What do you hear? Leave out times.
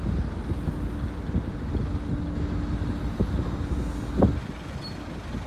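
Cargo crane's diesel and hoist machinery running with a steady low rumble as it lifts a loaded woodchip bin.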